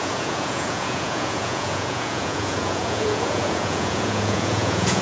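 Steady rushing of water circulating in a reef aquarium, with a faint low hum in the middle.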